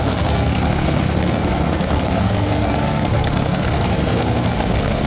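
Top Fuel dragster's supercharged, nitromethane-burning V8 idling loudly and steadily after its burnout.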